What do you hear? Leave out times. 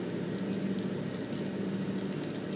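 An engine running with a steady low hum, and light scattered clicks and taps as the clips of a truck's air cleaner housing cover are worked by hand.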